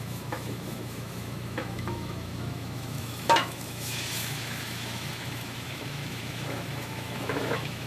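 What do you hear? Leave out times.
Thin egg sheets cooking in a rectangular metal tamagoyaki pan over a gas burner.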